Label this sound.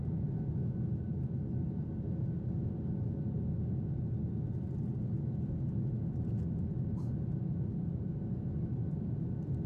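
jet engine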